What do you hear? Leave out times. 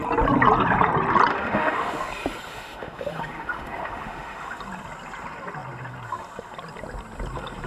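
Scuba regulator exhaust bubbles heard underwater through the camera housing.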